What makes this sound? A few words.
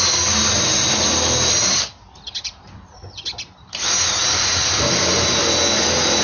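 cordless drill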